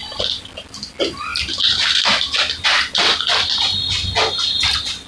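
Close-up wet chewing and lip-smacking of french fries, as a run of irregular short smacks and clicks, with fingers picking fries from a bowl.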